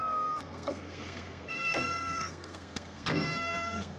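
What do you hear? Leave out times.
Stray cat meowing repeatedly.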